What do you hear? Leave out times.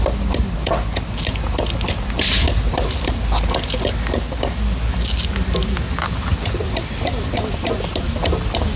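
Kitchen knife chopping vegetables.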